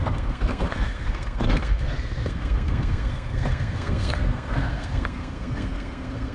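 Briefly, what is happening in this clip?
Mountain bike rolling over a stony dirt track, picked up by a handlebar-mounted camera.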